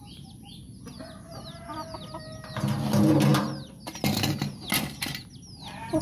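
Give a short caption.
Chicks peeping in many short, falling chirps, with chickens clucking around them. Now and then louder knocks and clatter from the metal sprayer parts being taken apart.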